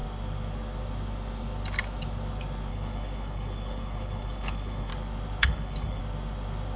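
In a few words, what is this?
computer mouse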